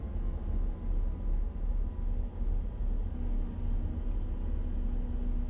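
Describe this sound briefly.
Diesel engine of a Liebherr LTM mobile crane idling steadily, a low pulsing rumble heard from inside the operator's cab.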